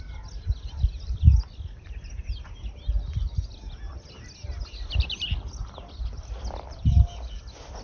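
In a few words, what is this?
birds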